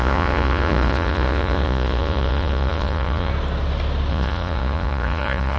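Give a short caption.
Heavy-duty wrecker's diesel engine idling steadily with a constant low hum.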